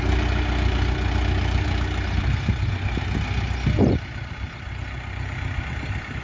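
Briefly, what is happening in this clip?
Mahindra Arjun 555 diesel tractor engine running steadily while it pulls a laser land leveller across loose soil.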